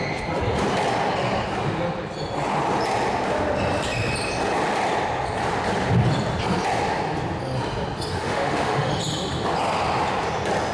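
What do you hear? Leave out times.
A squash rally: the ball is struck by rackets and smacks off the walls at irregular intervals, with shoes squeaking on the wooden court floor.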